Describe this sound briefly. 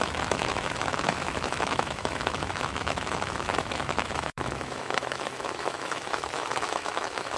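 Heavy rain falling on grass and wet concrete: a steady, dense patter.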